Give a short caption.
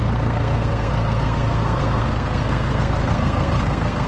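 Oliver 66 diesel tractor's four-cylinder diesel engine running steadily and loudly.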